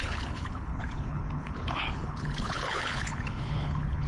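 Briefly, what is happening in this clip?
Water splashing in short bursts as a hooked catfish thrashes at the surface near the bank, over a steady low rumble.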